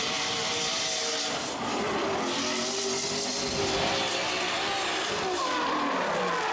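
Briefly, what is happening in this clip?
Toyota GT86 drift cars drifting, their engines revving up and down with the throttle while the tyres squeal and hiss through long slides.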